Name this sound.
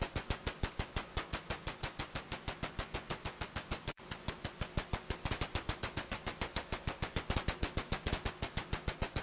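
bat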